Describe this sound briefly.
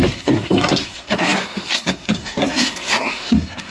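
Irregular knocks, taps and scraping from a fibreglassed board being worked down into a boat's floor hatch and pressed onto filler by gloved hands.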